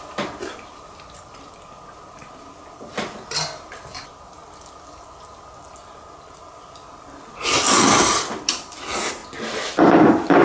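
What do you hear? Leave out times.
Eating instant ramen.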